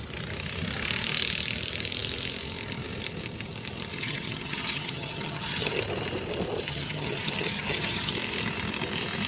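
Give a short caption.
Junior dragster's small single-cylinder engine running flat out down the drag strip.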